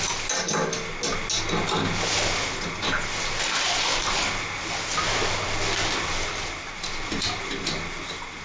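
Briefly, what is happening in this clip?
Adjustable wrench clicking and clanking against the metal pipe fittings of a well pressure tank while working a pressure switch loose from its pipe, in irregular knocks and scrapes.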